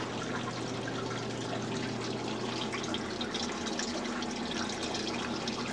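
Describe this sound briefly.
Water running and splashing steadily in a tabletop model's fountain, with a low steady hum beneath.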